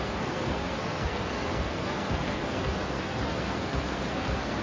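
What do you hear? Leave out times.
Steady rush of a rocky mountain stream's water pouring over and between boulders, an even, unbroken noise.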